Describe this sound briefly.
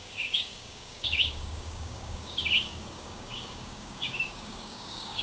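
Small songbirds chirping.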